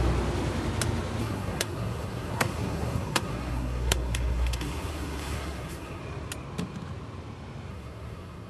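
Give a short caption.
Heavy knife chopping into a palm fruit's husk.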